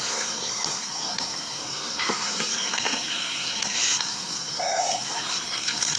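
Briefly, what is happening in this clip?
Steady high-pitched insect drone.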